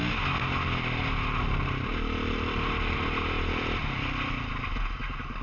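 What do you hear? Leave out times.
Single-cylinder four-stroke engine of a 2009 BMW G450X dual-sport motorcycle, heard while riding.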